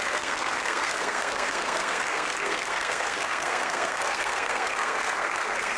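Audience applauding steadily, with a few voices faintly heard under the clapping.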